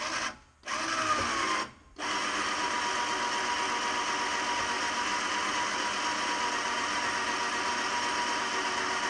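Electric roof-lift winch of a Forest River Rockwood pop-up camper running, exceedingly loud, with a steady whine. It starts in two short bursts, then runs continuously.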